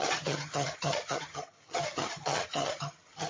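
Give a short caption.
Hand whisk beating thick pancake batter in a plastic bowl.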